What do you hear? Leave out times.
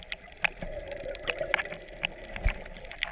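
Underwater sound picked up by a submerged camera: water sloshing and gurgling, with many sharp clicks and crackles scattered throughout.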